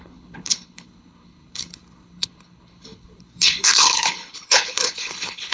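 Tape being pulled and peeled off a rolled canvas print: a few faint clicks, then a loud crackling rip about three and a half seconds in, followed by shorter crinkles.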